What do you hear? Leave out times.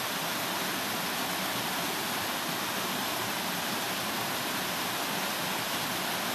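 Waterfall on a mountain stream.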